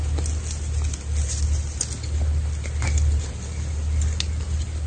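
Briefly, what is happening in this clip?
Goats grazing close by: short crackles and clicks of grass being torn and brush rustling, over a low steady rumble.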